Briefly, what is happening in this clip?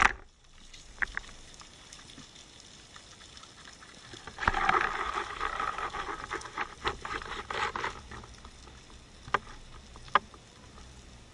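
Muffled underwater noise heard from inside a camera housing: two stretches of rushing, gurgling water movement.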